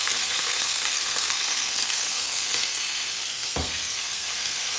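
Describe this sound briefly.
Thin marinated chicken escalopes frying in hot oil in a stainless steel sauté pan: a steady sizzle.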